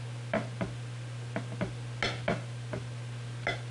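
Carving knife and carving fork clicking and tapping against the plate and crisp skin while a roast chicken is carved: about nine short, sharp clicks at uneven intervals, over a steady low hum.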